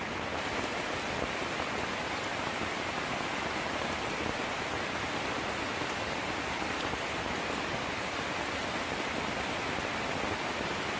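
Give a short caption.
Heavy rain falling in a steady downpour, heard from under a thatched roof.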